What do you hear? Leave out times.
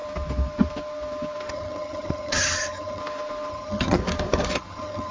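Knocks and clatter of steel and tools being handled at a workbench.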